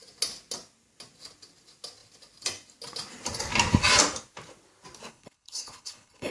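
Hands working among the parts inside a PC case: scattered clicks and light rattles of plastic and metal, with a longer, louder scraping clatter about three and a half seconds in.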